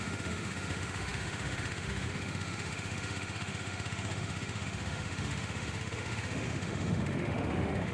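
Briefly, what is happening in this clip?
Small river boat's engine running steadily, heard from on board.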